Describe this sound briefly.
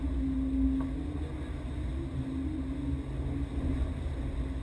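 IMOCA 60 racing yacht sailing fast at sea: water rushing along the hull and wind buffeting the deck-mounted microphone, with a low wavering hum that comes and goes.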